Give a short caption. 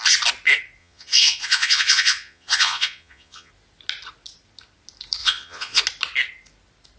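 Pet budgerigar chattering and warbling in short, scratchy high-pitched bursts.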